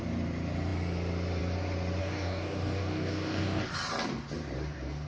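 Heavy truck's diesel engine heard from inside the cab, running at steady revs under power. About four seconds in there is a short burst of hiss and the engine note drops lower.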